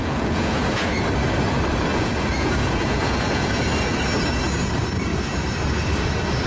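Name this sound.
freight train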